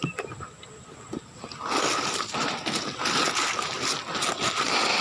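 A few light clicks, then from about two seconds in a steady rustling and crackling, as of things being handled and shifted in the boat.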